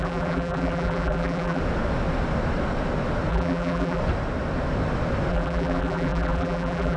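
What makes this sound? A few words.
aircraft cockpit noise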